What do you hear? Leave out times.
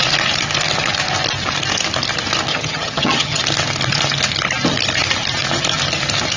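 Egg frying in oil in a wok with chopped shallots and garlic, a metal spatula scraping and tapping against the wok.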